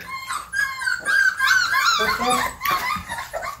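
Bull Terrier puppies whining and yelping in a string of short, high-pitched rising-and-falling cries: hungry puppies eager for feeding time.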